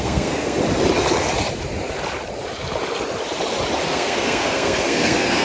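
Small surf washing in and out over the sand at the water's edge, a continuous swelling wash, with wind buffeting the microphone in a low uneven rumble.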